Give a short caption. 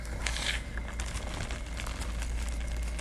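Fingers pressing, rubbing and squeezing into a thick layer of loose white chalk and cornstarch powder, a continuous soft crunching and crackling.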